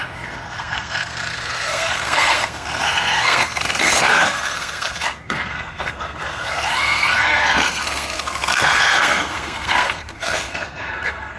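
1/8-scale radio-controlled car driven hard on a dirt track, its motor rising and falling in pitch as it speeds up and slows. It is loudest about four seconds in and again around nine seconds in.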